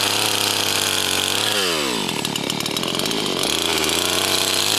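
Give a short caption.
Chainsaw running hard while cutting dead pine for firewood.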